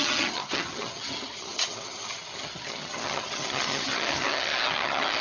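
A small red wheeled cart rattling and scraping over icy ground, with a few sharp knocks early on and two dull thuds in the middle. The scraping noise grows louder in the last second or so.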